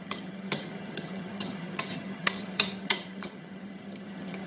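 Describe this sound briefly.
Wire whisk beating cake batter in a mixing bowl: irregular clicks and scrapes of the whisk against the side of the bowl, over a steady low hum.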